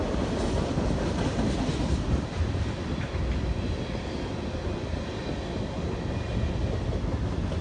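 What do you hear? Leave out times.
Freight cars of a CN mixed freight train rolling steadily past, their steel wheels running on the rails.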